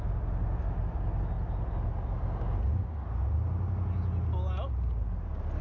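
1966 Corvette's 300 hp 327 V8 running on the road, with wind and tyre noise from the open cockpit. About three seconds in, the engine sound dips briefly, then comes back stronger and deeper.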